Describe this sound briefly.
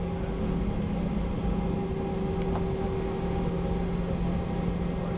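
Cabin noise inside a Boeing 717 taxiing, with its two rear-mounted Rolls-Royce BR715 turbofans running at low power. It is a steady low hum with a couple of higher steady tones over a constant rush.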